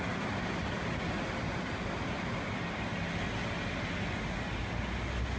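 A steady rumble of road traffic mixed with a rubber-tyred Bukit Panjang LRT train running off along its elevated concrete guideway.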